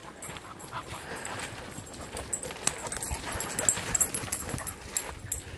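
Dogs trotting close by on a walk, panting, with a run of sharp high clicks that comes thickest about three to four and a half seconds in.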